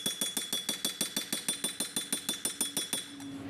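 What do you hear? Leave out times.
Hammer tapping a race driver to seat a wheel-bearing race into a cast brake rotor.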